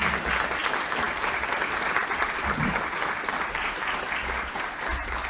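Audience applause, a dense steady clapping that dies away near the end.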